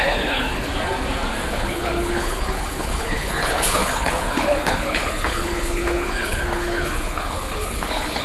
小港區港興里, Kaoshiung City - In the temple plaza
In the temple plaza